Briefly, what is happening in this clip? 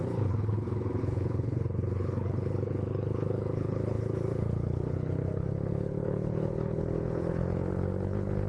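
Yamaha R15's single-cylinder engine heard from the rider's seat, its revs repeatedly rising and falling as it accelerates, shifts and slows.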